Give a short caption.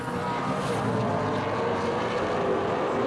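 A pack of late model stock cars racing, their V8 engines rising and falling in pitch as they come off and into the turns. The sound swells and fades several times as the field goes by.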